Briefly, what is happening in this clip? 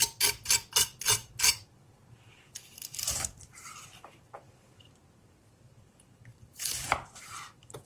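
A steel chef's knife slicing through the seared, peppered crust of a beef steak onto a wooden cutting board.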